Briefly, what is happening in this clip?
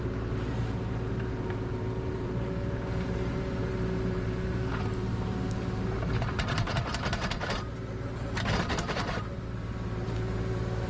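Engine-driven walk-behind saw cutting a line through asphalt.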